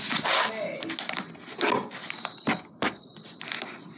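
Pen scratching and tapping on sketchbook paper while drawing: a few short scratchy strokes, then a run of small clicks with one sharp click about two seconds in.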